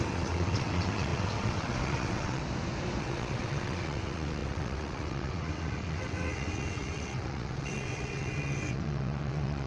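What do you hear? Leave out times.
Heavy trucks passing on a highway.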